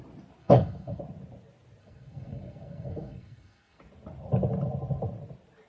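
Kick scooter wheels rolling over concrete skatepark ramps: a rattling rumble that swells and fades in several passes. A sharp clack about half a second in, the loudest sound, is the scooter striking the concrete.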